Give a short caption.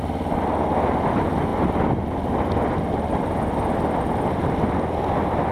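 Kawasaki KLE motorcycle engine idling.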